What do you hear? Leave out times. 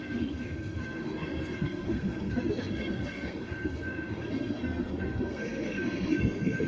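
A freight train of covered hopper cars and tank cars rolling steadily past, its wheels clattering over the rail joints. A steady high-pitched tone rings above the rumble throughout.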